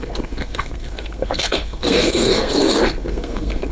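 Noodles being slurped close to the microphone: one long slurp of about a second from about two seconds in, with the tail of another right at the start. Wet chewing clicks fill the gaps between them.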